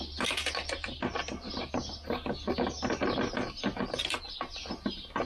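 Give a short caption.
Irregular metal clicks, taps and scrapes from circlip pliers and a screwdriver prying a stuck part off the layshaft of a Lambretta gearbox, a few louder clicks among many small ones.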